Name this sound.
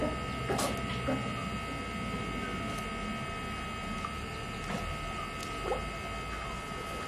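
hum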